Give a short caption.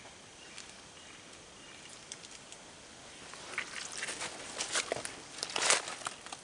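Footsteps crunching through dry leaf litter and twigs on the forest floor.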